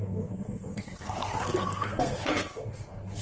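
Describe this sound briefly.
Blended watermelon juice pouring from a mixer jar into a glass over ice cubes and soda.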